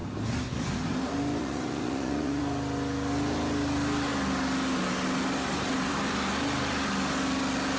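Junkyard 4.8-litre LS V8 with a Holley 750 carburettor on an Edelbrock Performer RPM dual-plane intake, running on an engine dyno through long-tube headers. About a second in, its speed picks up and then holds steady, sagging a little about halfway through and picking up again.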